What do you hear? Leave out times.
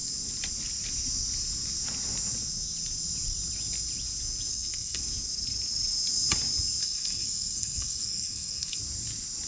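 A steady, high-pitched insect chorus buzzes on without a break. Scattered close crackles and clicks sound through it, with one sharper knock late on.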